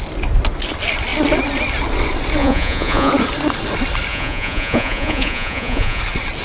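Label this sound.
fishing reel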